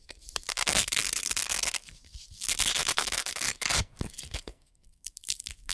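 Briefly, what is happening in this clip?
Velcro (hook-and-loop) strips being ripped apart over and over close to the microphone.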